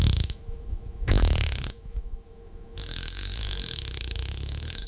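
A 1/4-inch ratchet being worked back and forth, its pawl clicking rapidly in three runs: two short ones in the first two seconds, then a longer run from about three seconds in.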